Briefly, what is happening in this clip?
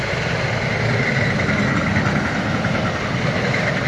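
Empty car-transporter freight train hauled by a DB class 111 electric locomotive passing on the tracks, its wheels rumbling and clattering over the rails.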